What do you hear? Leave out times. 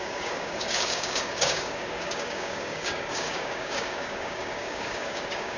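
Rustling and light clicks from an adhesive LED light strip and its blue backing tape being handled.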